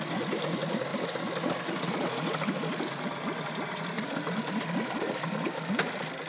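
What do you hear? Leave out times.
Mariner 4 two-stroke outboard motor running in a test tank of water.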